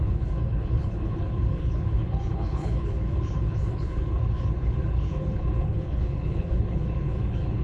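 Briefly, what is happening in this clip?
Dubai Metro driverless train heard from inside the car while running between stations: a steady low rumble of the wheels on the track with a faint steady whine.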